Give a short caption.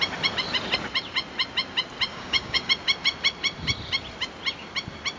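Black-necked stilts calling faintly.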